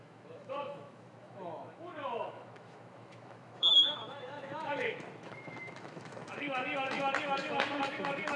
Soundscapes > Urban
Entrenamiento Valparaiso
Vocal sound of the voice and whistle of a sports coach. On the back we can hear people running for a short span of time.
America, Chile, field, recording, South, sports, training, Valparaiso